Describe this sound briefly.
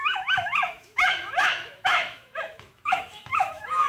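A small dog yipping and barking over and over.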